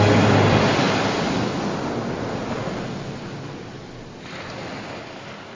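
Ocean surf washing on the shore, a steady rush of noise fading out gradually, with one brief swell about four seconds in.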